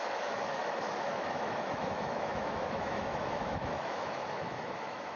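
Container freight train hauled by a Class 66 diesel locomotive rolling past, a steady rumble of wagon wheels on the rails, fading away over the last second or so.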